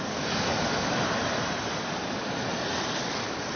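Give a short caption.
Sea surf.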